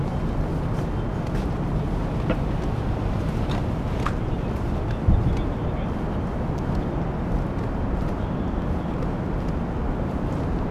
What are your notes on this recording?
sparse sounds around Kita district. streets here are deserted at this time. businesses and restaurants are closed. sonic scape dominated by fans of air conditioning.